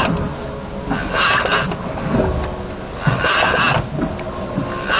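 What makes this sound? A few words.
fishing reel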